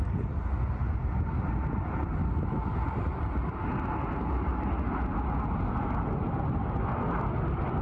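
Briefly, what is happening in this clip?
Jet engines of a widebody airliner at takeoff thrust: a loud, steady rushing noise with a deep low end.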